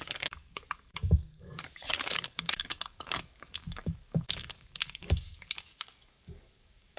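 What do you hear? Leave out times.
A silicone spatula scraping and knocking thick choux dough around a stainless steel bowl, and a plastic piping bag crinkling loudly as it is handled.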